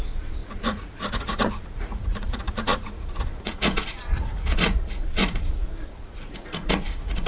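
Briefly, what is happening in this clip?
A steel hand chisel paring and chopping into wood, with a run of sharp clicks and cracks as it bites the grain.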